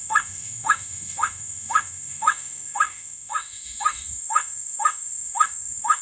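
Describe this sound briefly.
White-breasted waterhen call.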